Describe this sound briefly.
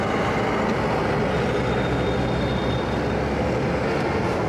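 City street traffic: a steady mix of vehicle engines and road noise.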